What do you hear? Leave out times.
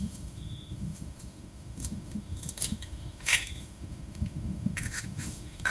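Eggs being cracked for a skillet.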